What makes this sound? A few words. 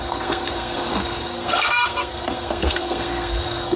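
children playing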